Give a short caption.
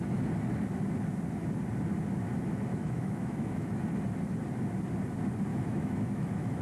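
Steady airliner cabin noise: the constant low rumble of jet engines and airflow heard from inside the passenger cabin.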